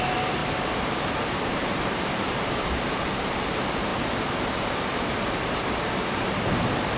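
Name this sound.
lathe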